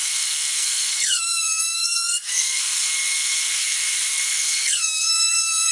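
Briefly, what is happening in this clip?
Benchtop thickness planer running with a steady high whine as it planes a glued-up walnut and red oak board flat, taking off the hardened glue.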